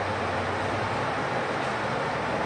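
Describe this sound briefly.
Cabin noise of a city bus on the move: engine running and road rumble, a steady noise heard from inside the bus.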